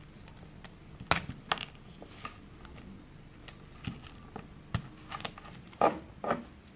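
Scattered clicks and taps of a white ABS plastic fidget spinner being handled, its snap-on plastic bearing caps pried off and set down on the table. The loudest clicks come about a second in and a pair near the end.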